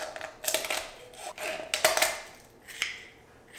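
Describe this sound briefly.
Kitchen shears snipping and crunching through the rib bones along a raw turkey's backbone, cutting it out to spatchcock the bird. Roughly ten sharp snips come at an irregular pace, some in quick pairs.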